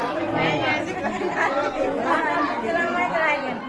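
Several women talking over one another in lively overlapping chatter.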